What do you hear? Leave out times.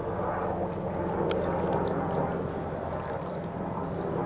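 Shallow water sloshing and lapping against a rocky bank as a blue catfish is held in it for release, over a steady low hum, with a few light clicks.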